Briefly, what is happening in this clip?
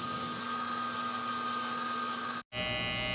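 Small handheld electric disc sander running steadily at a high pitch while sanding a glued scarf joint in a thin wooden strip.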